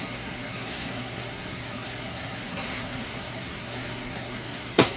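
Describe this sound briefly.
Steady low kitchen hum.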